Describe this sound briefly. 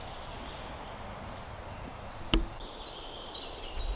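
Forest birdsong: a small songbird repeats a high two-note phrase in a quick, even series, in long runs, with other birds calling now and then.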